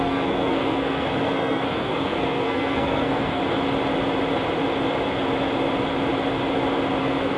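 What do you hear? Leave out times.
Steady airliner cabin noise while taxiing: jet engines running at taxi power under the hiss of the cabin air.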